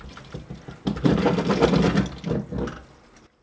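A liquid-filled Cooler Master MasterLiquid 240 radiator and its hoses shaken rapidly by hand, a fast, dense rattle that grows louder about a second in and stops suddenly near the end. The loop is completely full: no air bubbles can be heard moving inside.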